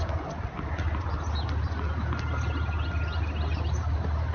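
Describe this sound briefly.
Outdoor ambience: a steady low rumble, with faint scattered clicks and a few short high chirps over it.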